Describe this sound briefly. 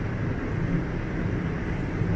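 Steady low hum and rumble of a subway train standing at a terminal platform, its ventilation and onboard equipment running while it waits to depart.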